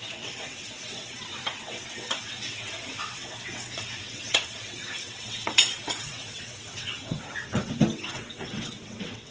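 A utensil clinking and scraping against a frying pan while stirring food, a few sharp clinks spread out, the loudest a little before the middle.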